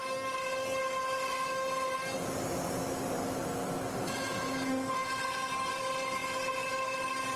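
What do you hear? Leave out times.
CNC router spindle running at high speed while its bit cuts parts from a sheet of board: a steady whine with a clear pitch.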